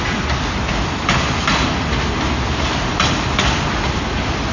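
Freight train's autorack cars rolling slowly past: a steady low rumble with paired wheel clicks over a rail joint, twice, about two seconds apart.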